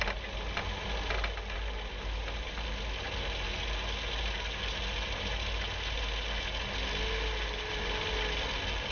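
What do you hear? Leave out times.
Loud, steady underbody rumble of a vehicle on the move, heard from under the front axle, hunting a suspension noise. A short tone rises and falls a few times over the rumble.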